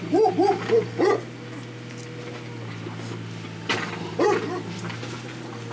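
Litter of 24-day-old Šarplaninac puppies yipping and whimpering: a quick run of short rising-and-falling squeals in the first second or so, then a sharp yelp about four seconds in and one more squeal just after.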